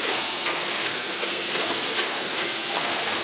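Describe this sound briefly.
A 600 hp vintage Snow horizontal gas engine running steadily: an even mechanical hiss and clatter with light regular clicks.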